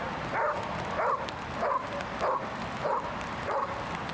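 Young Malinois-type dog barking at a protection-work helper, seven sharp barks at an even pace of about one every 0.6 seconds, as in a hold-and-bark.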